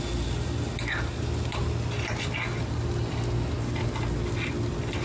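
Burger patties cooking on a charcoal grill: scattered pops and crackles of fat every second or so, over a steady low hum.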